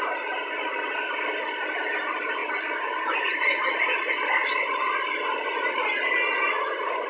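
Steady road and engine noise inside a vehicle cab cruising at highway speed.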